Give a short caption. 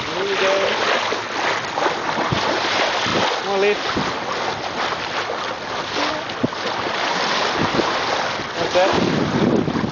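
Wind buffeting the microphone over the rush of water along the hull of a Farr 6000 trailer yacht sailing under spinnaker, coming in gusts.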